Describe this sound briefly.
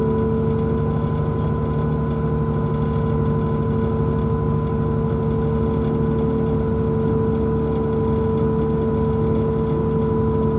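Interior sound of a Class 180 diesel multiple unit pulling away, its underfloor Cummins diesel engines running under power with a steady whine of several held tones over a low rumble.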